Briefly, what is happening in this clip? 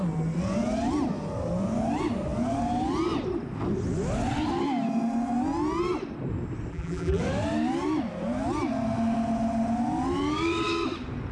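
Four iFlight Xing 2306 2450kv brushless motors on a 4S FPV quadcopter, whining with their propellers. The pitch rises and falls sharply, again and again, as the throttle is punched and chopped.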